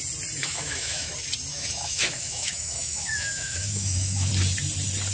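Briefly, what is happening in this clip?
Clam shells clicking and clacking now and then as hands pick through them.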